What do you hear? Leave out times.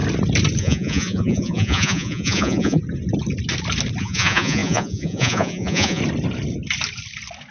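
Sea water sloshing and splashing against the hull and outrigger of a small boat, with wind rumbling on the microphone.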